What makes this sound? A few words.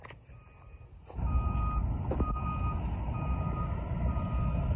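backup alarm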